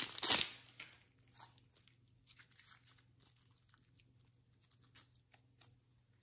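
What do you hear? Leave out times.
Crinkling and tearing of plastic packaging as slime and clay containers are handled and opened.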